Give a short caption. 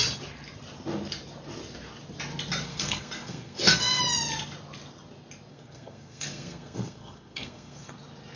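Hands mixing rice and curry on steel plates: soft wet squelching with scattered clicks of fingers against the metal.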